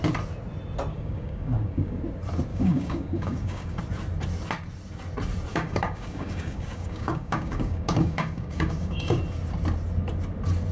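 Pearl millet (bajra) dough being kneaded by hand in a stainless steel bowl: soft pressing and squashing of the dough, with irregular sharp clicks and knocks from the steel bowl as it is worked, over a low steady hum.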